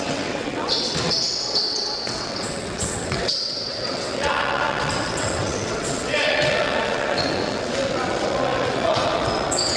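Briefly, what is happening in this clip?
A futsal ball being kicked and bouncing on a wooden sports-hall floor, echoing in the large hall, with short high squeaks scattered through. Players call out throughout.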